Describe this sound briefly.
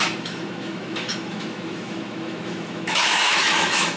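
Commercial kitchen work sounds.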